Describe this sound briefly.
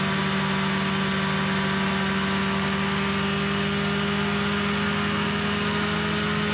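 Ultralight aircraft engine and propeller running at a steady high power setting during a static ground run-up, holding an even pitch.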